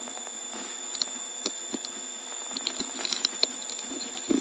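Clicking and clattering of XY step-by-step telephone switching equipment heard down a telephone line, among them the stepping of a line finder, over a steady power-supply hum and whine on the selector. The clicks are scattered at first, bunch together about three seconds in, and turn into a louder clatter near the end.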